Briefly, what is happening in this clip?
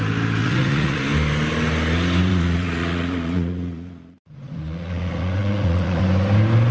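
Off-road 4x4 engines revving up and down under load as the vehicles climb, in several stretches that break off abruptly.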